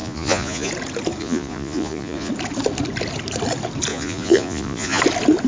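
Small waves lapping and slapping against the hull of a small boat, with scattered light knocks and a sharper slap a little before the end.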